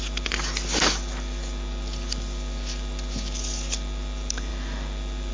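Steady electrical mains hum from the microphone and sound system, with a few faint clicks about half a second in and another near the middle.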